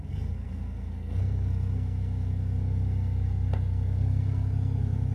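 Engine of a 2.3-tonne site dumper running as it drives along ground protection mats. The engine note steps up about one and a half seconds in, then holds steady.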